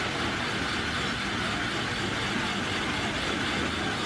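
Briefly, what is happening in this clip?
Electric shaved-ice machine running, its blade grinding down a block of ice into a bowl: a loud, steady, harsh scraping with motor noise underneath.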